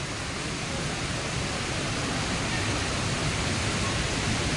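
Steady rush of a waterfall, a little louder towards the end.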